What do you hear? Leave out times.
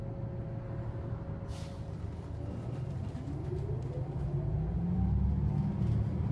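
Cabin sound of a New Flyer DE60LFR articulated diesel-electric hybrid bus: a low drivetrain rumble with a steady whine.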